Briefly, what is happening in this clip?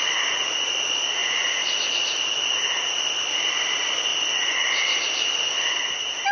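Night insect chorus.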